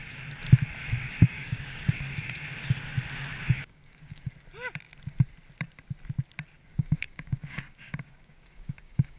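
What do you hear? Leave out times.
Skis running through deep powder snow, heard through a helmet-mounted camera: a steady rush of snow and wind with frequent thumps and knocks as the skis turn and hit bumps.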